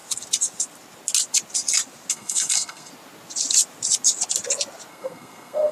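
Paper masking tape being handled and pressed onto drawing paper: clusters of short, dry crackles, in two bursts.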